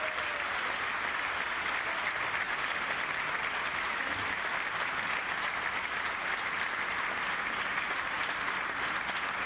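A large crowd applauding steadily and without a break.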